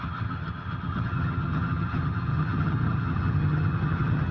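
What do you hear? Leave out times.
Multicopter's electric motors and propellers heard from its onboard camera: a loud, steady buzzing drone with small rises and falls in pitch as it flies.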